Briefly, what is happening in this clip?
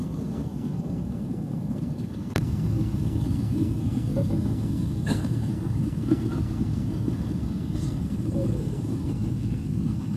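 Steady low drone of an airliner cabin in flight: jet engine and airflow noise heard from inside the cabin.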